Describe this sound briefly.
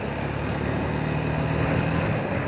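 Motorcycle riding along at road speed: a steady engine note under the rush of wind across the microphone.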